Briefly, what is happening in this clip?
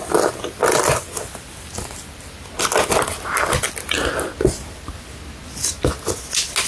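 Handling noise: soft rustling of a cloth and scattered light clicks as a smartwatch with a metal link bracelet is set down and shifted about on a microfiber cloth.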